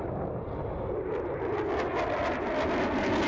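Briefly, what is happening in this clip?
F-22 Raptor's twin F119 turbofan engines running at high power as the jet maneuvers overhead.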